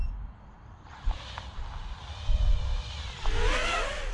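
GEPRC Mark IV 5-inch FPV quadcopter flying past close by: its motors and propellers whine, building from about a second in and loudest near the end, where the pitch bends up and then drops as it passes. Low wind rumble buffets the microphone underneath.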